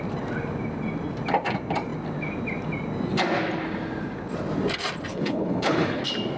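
Scattered sharp clicks and knocks of hand-tool work on a solar panel's aluminium frame and stainless steel hinge during riveting, over a steady low background rumble.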